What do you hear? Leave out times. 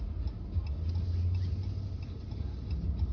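Steady low rumble of a car driving, heard from inside the cabin: engine and tyre noise on a cracked, patched road, with an occasional light knock.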